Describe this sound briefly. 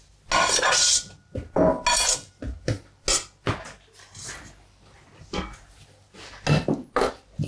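Stainless-steel mixing bowl being handled and tipped as bread dough is eased out onto a floured wooden worktop: a string of irregular scrapes, knocks and light metal clinks, with soft pats of hands on the dough.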